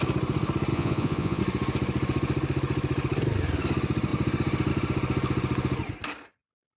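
Bajaj Dominar's single-cylinder engine running at low speed with an even pulsing beat, then shut off about five and a half seconds in and dying away within half a second. A faint click follows near the end.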